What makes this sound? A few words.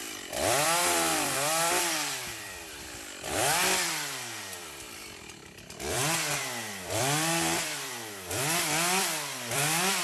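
chainsaw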